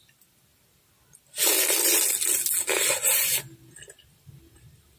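A person slurping soup noodles: one loud, noisy slurp of about two seconds, starting about one and a half seconds in.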